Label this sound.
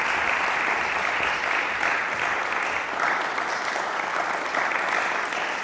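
applause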